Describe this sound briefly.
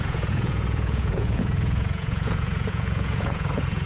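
A Toyota Prado 4WD's engine labouring as it crawls up a steep rocky track, growing louder as it nears, with tyres crunching and knocking over loose rocks.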